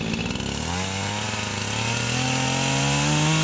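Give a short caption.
Husqvarna two-stroke chainsaw cutting into a boxelder trunk, its engine pitch dipping and recovering as the chain bites into the wood.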